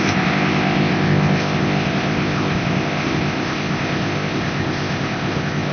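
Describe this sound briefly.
A steady low mechanical hum, like room or appliance noise, runs throughout. A few faint crisp clicks are scattered through it, from a small leopard tortoise biting and tearing a romaine lettuce leaf.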